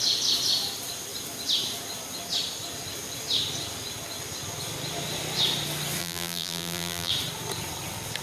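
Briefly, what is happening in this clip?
A bird calling over and over.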